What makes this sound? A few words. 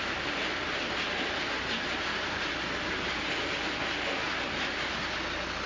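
freight train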